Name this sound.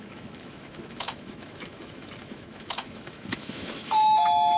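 notification chime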